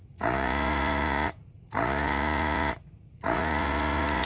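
Hakko desoldering gun's vacuum pump running in three short bursts of about a second each, sucking molten solder off capacitor leads. Each burst begins with a quick rising whine as the pump spins up, then holds a steady hum.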